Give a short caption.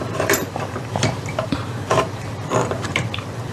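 Irregular small metallic clicks and ticks of needle-nose pliers working on a turntable's tone-arm mechanism.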